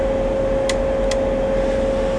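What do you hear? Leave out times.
Steady electrical whine from a pipe inspection camera system, with about ten sharp clicks at irregular intervals as the camera is pushed along the pipe.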